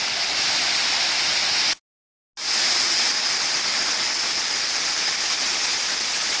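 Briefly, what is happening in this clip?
Waterfall pouring onto rock, a steady dense rush of falling water, running full after recent rain.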